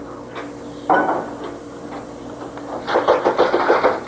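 Serving utensils and dishes knocking and clattering: one sharp knock about a second in, then a quick run of clatters near the end.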